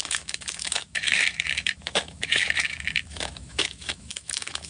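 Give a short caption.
Small clear zip-top plastic bags crinkling, with many rapid clicks and taps as small dry hamster treats are put in with plastic chopsticks and a spoon.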